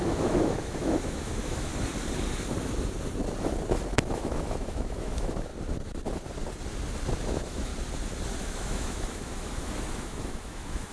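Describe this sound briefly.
Strong wind buffeting the microphone over heavy surf breaking and washing up a sand beach.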